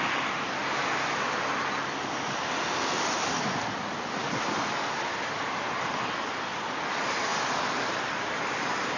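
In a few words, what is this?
road traffic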